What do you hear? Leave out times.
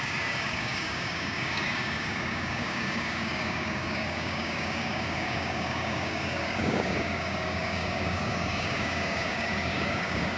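Yanmar AW82V rice combine harvester running steadily while it cuts rice.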